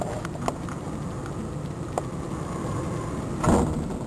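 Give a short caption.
Storm wind and heavy rain as a steady low rumble.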